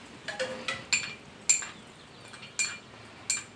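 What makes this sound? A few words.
spoon and bowl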